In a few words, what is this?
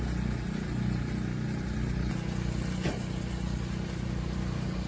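engine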